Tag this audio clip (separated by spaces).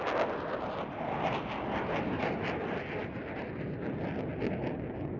aircraft aviation F16 fighter jet military plane